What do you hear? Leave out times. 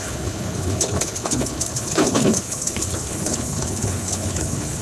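Black sea bream heads and bones (ara) deep-frying in a pan of hot oil: a steady sizzle with constant crackling pops.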